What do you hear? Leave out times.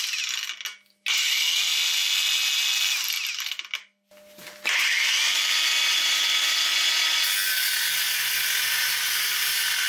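Cordless angle grinder running on a DIY 18650 battery pack: two short runs.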